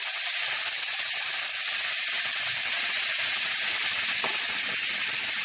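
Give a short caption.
Coconut milk sizzling and bubbling in a hot frying pan around browned, floured chicken pieces over medium-high heat: a steady hiss.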